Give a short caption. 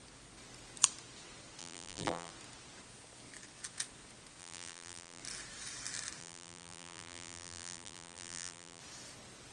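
Hand handling of beading supplies: a few soft clicks early.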